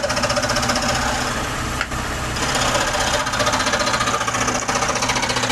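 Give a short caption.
Table-mounted jigsaw (scroll-saw style) blade reciprocating rapidly as it cuts wood into ring-shaped discs, a steady mechanical rattle.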